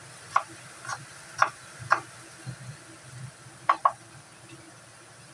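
Kitchen knife chopping on a round wooden chopping board: about seven sharp knocks at uneven spacing, the last two close together about three and a half seconds in.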